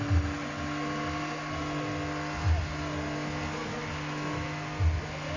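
BMW saloon doing a burnout: the engine is held at steady high revs while the rear tyres spin on the asphalt, with a low thump about every two seconds.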